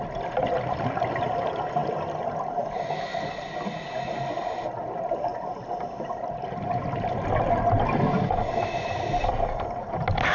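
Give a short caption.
Underwater sound of scuba regulator breathing.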